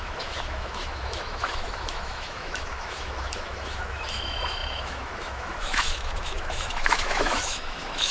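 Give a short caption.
Shallow spring creek running over a gravel riffle, a steady wash of water, with a few short high bird notes and scattered light clicks.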